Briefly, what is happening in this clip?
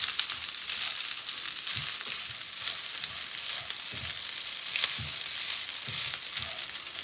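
Egg-yolk-coated rice sizzling in oil in a stainless frying pan over medium heat as it is stir-fried.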